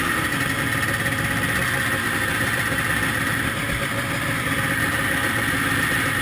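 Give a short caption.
Several two-stroke snowmobile engines running together at idle on a starting line.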